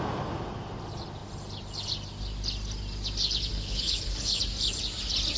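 Outdoor wildlife ambience: a soft wash of noise fades out in the first second, then rapid high chirping, many short calls a second, grows busier toward the end.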